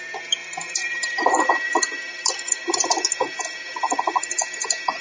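Brother XR3774 sewing machine's motor running to wind a bobbin: a steady high whine with many irregular light clicks and ticks, as the bobbin nears full.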